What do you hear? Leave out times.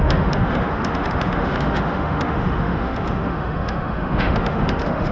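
Steady rushing wind and vehicle noise in a severe storm, with many scattered sharp ticks throughout.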